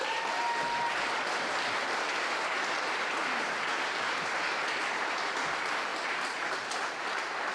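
Audience applauding, a steady clatter of many hands clapping that eases off slightly near the end.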